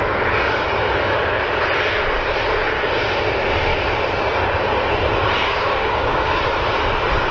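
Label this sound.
jet engine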